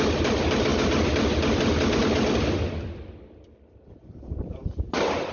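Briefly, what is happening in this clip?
Sig Sauer M400 AR-15 rifle firing: a single shot.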